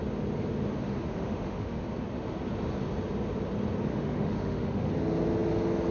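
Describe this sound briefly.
Toyota 1UZ-FE V8 running under way, heard from inside the car with road noise.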